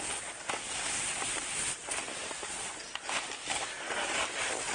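Continuous crunchy hiss of packed snow scraped underfoot or under a board, with irregular sharp crackles.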